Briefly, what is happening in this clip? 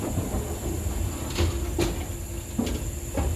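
Qubica AMF Edge string pinspotter cycling to re-set the standing pins after the first ball, over a steady low rumble.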